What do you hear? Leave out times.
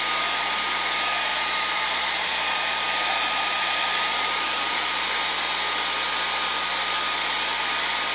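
Small handheld hair dryer blowing steadily with a thin high whine, drying contact cement.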